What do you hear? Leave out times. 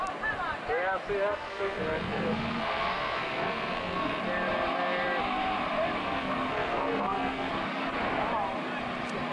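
Lifted mud trucks' engines running hard as they plough through a mud pit, mixed with a crowd's unintelligible shouting and talk.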